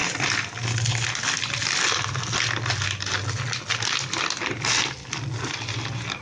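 Plastic courier mailer with a bubble-wrap lining crinkling and tearing in irregular crackles as it is pulled apart by hand.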